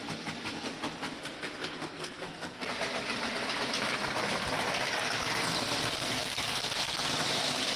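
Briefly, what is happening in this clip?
00 gauge model train running on the track: the small electric motor whirring while the wheels click rapidly over the rail joints.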